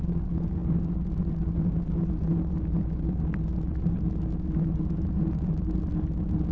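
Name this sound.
bicycle ride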